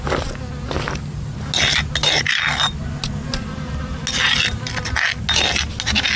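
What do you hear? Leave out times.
Metal spoon clicking and scraping as wet chili paste is spooned and spread over raw chicken wings on a woven bamboo tray, in several short bursts of scraping between scattered clicks, over a faint steady buzz.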